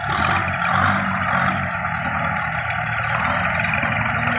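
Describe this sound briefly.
Belarus tractor's diesel engine running under heavy load, hauling a loaded tipping trailer bogged in deep sand.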